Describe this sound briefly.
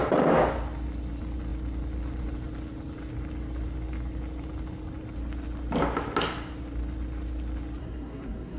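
Kitchen cooking sounds over a steady low hum: a few short clatters of pots, lids or utensils.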